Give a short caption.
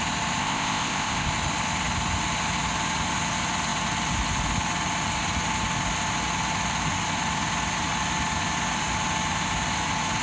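Lindner transporter's engine running steadily at a constant speed to drive the Vendrame slurry tanker's lobe pump while the jet gun sprays a continuous stream of liquid manure. Steady mechanical rumble with a constant whine over it.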